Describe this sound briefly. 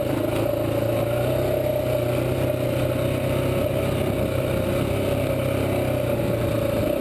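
Honda XR400 dirt bike's single-cylinder four-stroke engine running under way on a dirt trail, heard from a handlebar-mounted camera; the engine note steps up and down with the throttle.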